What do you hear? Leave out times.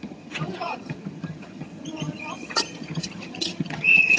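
Metal lifting keys and a pipe clinking and clanking against a metal access cover as the keys are fitted into its lifting holes.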